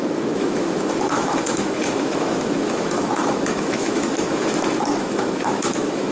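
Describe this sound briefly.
Irregular keystrokes and clicks on a laptop keyboard, some single and some in quick little runs, over steady background noise.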